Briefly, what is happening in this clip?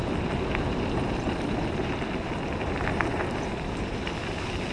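A dog scooter rolling over a muddy dirt and gravel trail: a steady rumble of its tyres with occasional faint ticks, and wind on the microphone.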